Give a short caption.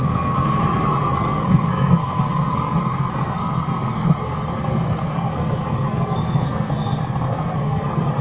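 On-board sound of a 2011 NABI 40-SFW transit bus: its Cummins ISL9 diesel engine running with the engine cooling fans on, a steady drone that swells slightly now and then.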